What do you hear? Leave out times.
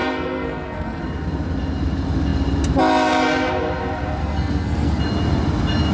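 Diesel freight locomotive's multi-note air horn sounding a chord.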